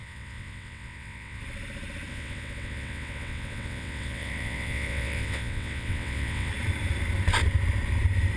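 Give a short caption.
Motorcycle engine of a 2020 Honda Africa Twin, a parallel twin, idling steadily at a standstill.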